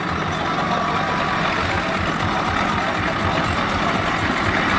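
Massey Ferguson tractor's diesel engine running steadily as it pulls a loaded trailer.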